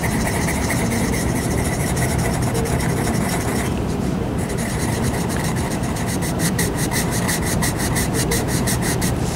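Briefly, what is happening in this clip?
Colorless blender pencil rubbing in small circles over a waxy layer of colored pencil on sketchbook paper, blending the color: a steady scratchy rubbing.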